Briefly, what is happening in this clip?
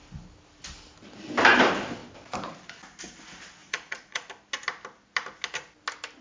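Handling noises.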